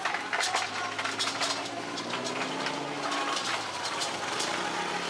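Metal dough scraper chopping a sheet of cakwe dough into strips on a floured table: a quick irregular run of sharp knocks and taps, several a second.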